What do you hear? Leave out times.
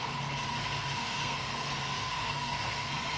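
Tap water running steadily into a sink, a constant rushing hiss with a faint steady tone in it.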